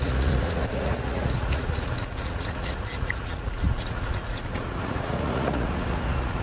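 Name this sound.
pouring water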